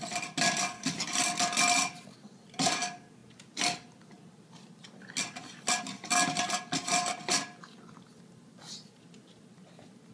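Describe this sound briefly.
A pug eating from a bowl set in a wire stand.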